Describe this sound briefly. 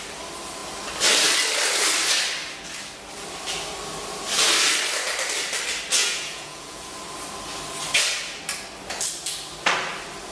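Metal telescopic banner-stand pole and its tripod base being handled and assembled.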